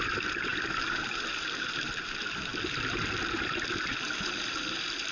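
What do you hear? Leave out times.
Muffled underwater noise heard through a camera housing, with the steady bubbling and gurgling of scuba divers' exhaled air.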